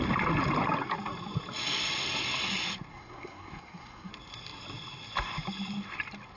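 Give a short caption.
Scuba regulator breathing heard underwater.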